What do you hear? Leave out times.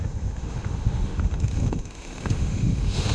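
Mountain bike riding a dirt trail: wind buffeting the microphone over tyre rumble.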